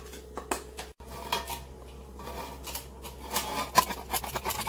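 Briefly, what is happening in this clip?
Kitchen knife chopping squash into cubes on a wooden cutting board: a long run of quick, uneven knife strikes on the board.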